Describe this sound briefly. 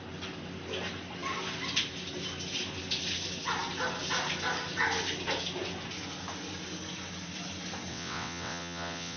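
Water poured from a mug and splashing over a Labrador being bathed, with gloved hands rubbing its wet coat, over a steady low hum.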